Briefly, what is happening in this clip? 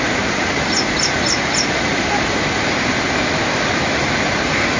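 Steady rush of heavy rain and fast-flowing floodwater.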